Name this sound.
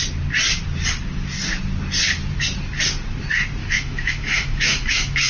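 painting tool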